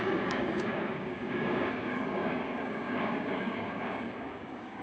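Airplane passing overhead: a steady engine drone, a little quieter near the end.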